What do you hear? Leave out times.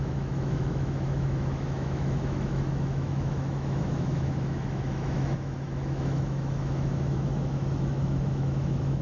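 Helicopter in steady cruising flight: engine and rotor noise running loud and unchanging, a strong steady low hum over a wide rushing noise.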